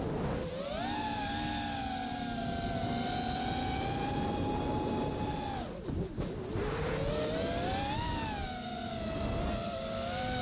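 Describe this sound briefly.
Walkera F210 quadcopter's brushless motors and HQ 5x4.3x3 tri-blade props whining, the pitch rising and falling constantly with the throttle, dipping away briefly a couple of times, heard from the onboard camera.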